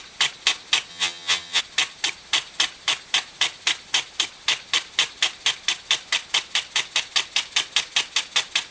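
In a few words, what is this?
model air engine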